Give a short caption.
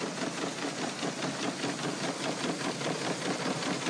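Clipper 2B Special grain, seed and bean cleaner running as wheat passes through it, its shaking screens rattling in a fast, even rhythm.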